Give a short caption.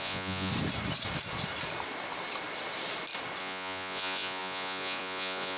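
Metal climbing gear, carabiners and quickdraws, clinking and jingling in short irregular bursts as the climber moves up the rock.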